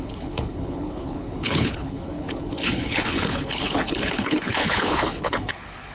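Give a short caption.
Ice on a frozen car door cracking and breaking as a hand works at it.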